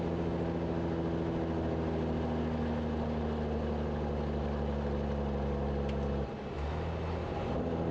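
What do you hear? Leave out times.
Diesel engine of a 1984 Peterbilt cabover semi tractor running steadily as it pulls an empty flatbed trailer on the road.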